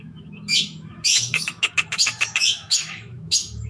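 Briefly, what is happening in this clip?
Female Fischer's lovebird calling in repeated bursts of high-pitched chirps and chatter.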